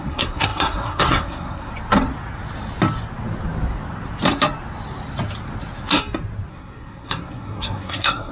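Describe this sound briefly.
Sharp clicks and clacks, many single ones at uneven intervals, from handling a portable cassette-type gas stove: the gas canister being fitted, its compartment cover pressed shut and the control knob turned.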